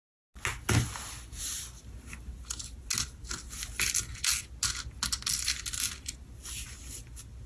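Small clear plastic compartment case of nail rhinestones and parts being handled and opened: a string of short plastic clicks and light rattles between about one and six seconds in.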